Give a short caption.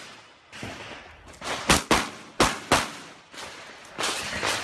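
Pistol shots fired in rapid strings, many as quick pairs, with short pauses between strings.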